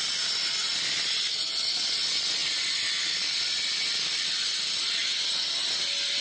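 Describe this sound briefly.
4-inch cordless angle grinder cutting into concrete along a crack.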